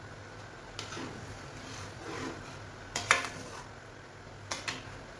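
Metal slotted spatula clinking and scraping against an aluminium cooking pot while stirring broth. A few sharp knocks, the loudest about three seconds in, over a steady low hum.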